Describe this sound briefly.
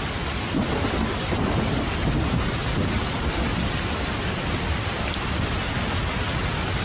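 Heavy rain falling steadily.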